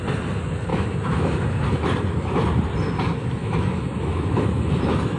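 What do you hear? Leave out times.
Container freight train of flat wagons rolling past at close range: a steady rumble of steel wheels on rail, with a dense run of clicks and knocks as the wheels cross the rail joints.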